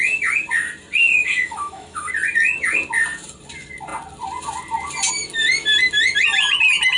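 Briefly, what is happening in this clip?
White-rumped shama (murai batu) calling in several loud bursts of quick rising and falling whistles and chattering notes, separated by short pauses: the call of a female shama in breeding condition calling to a male.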